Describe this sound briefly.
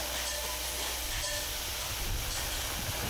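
Steady hiss of a wok's gas burner and steam.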